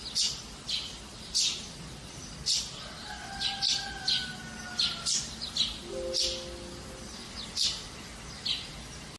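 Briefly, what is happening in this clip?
Sparrows chirping.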